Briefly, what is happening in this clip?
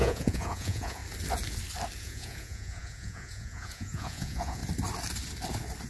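Dogs running and playing among sheep on grass: quick, irregular footfalls and scuffles, with short animal sounds now and then.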